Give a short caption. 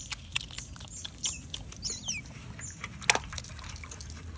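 Small animals feeding: scattered sharp clicks and smacks, with a few short squeaks that fall in pitch.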